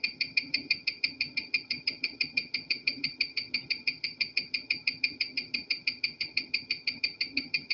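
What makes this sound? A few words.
watch ticking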